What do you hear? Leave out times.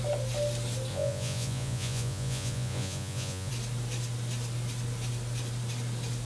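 Soft, repeated scratching of a wide-tooth comb drawn through hair set with waxy oil-based pomade, faint, over a steady low hum.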